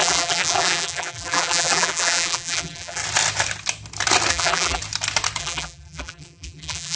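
Baking paper crinkling loudly as hands grip and pull at the sheets, starting abruptly and coming in irregular bursts, with a longer pause near the end.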